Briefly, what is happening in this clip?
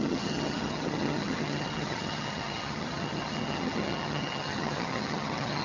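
Steady diesel engine noise from harbour dredging machinery, an excavator working on a barge beside a workboat, mixed with water and wind noise.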